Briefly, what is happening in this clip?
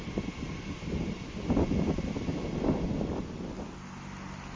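Single-deck Transilien electric multiple unit running past along the platform.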